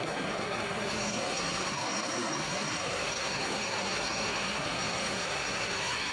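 Helicopter flying overhead: a steady, dense rotor and engine noise, with a high whine joining about a second in.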